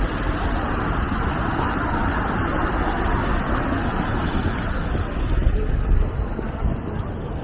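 Steady rumble and hiss of city traffic on wet streets, with a louder low rumble swelling about five and a half seconds in.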